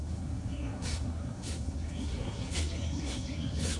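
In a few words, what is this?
bird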